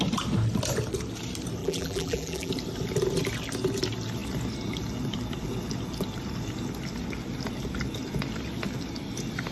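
Small electric pet water fountain running, its jet splashing and trickling back into the bowl in a steady watery patter. A few light knocks sound near the start.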